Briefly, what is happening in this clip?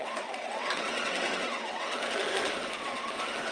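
Domestic sewing machine stitching a short zigzag seam with backstitching to reinforce a pocket edge, its motor speeding up and slowing down several times.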